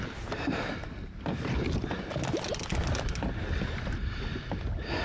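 Small waves lapping and slapping against the plastic hull of a Hobie Outback kayak, a steady low wash of water, with scattered small clicks and knocks and a denser run of them around the middle.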